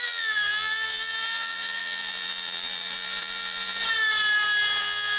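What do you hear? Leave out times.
Power drill spinning a Bosch DC dynamo's armature for a bench test: a steady high motor whine that sags in speed a few times.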